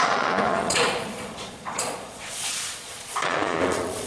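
Mechanical clunks and short rattling noise from the headstock controls of a Promax 26" x 120" engine lathe as they are worked. There is a loud clunk right at the start and another about three and a half seconds in, each fading over about a second, with lighter clicks between them.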